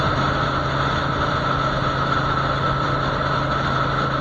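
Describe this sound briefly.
Motorcycle engine running steadily at cruising speed, with wind rush over it.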